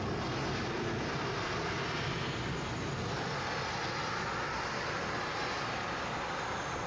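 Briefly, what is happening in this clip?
Boeing 737-900ER's CFM56-7B jet engines running loud during the landing roll on a wet runway, a steady rush mixed with tyre spray.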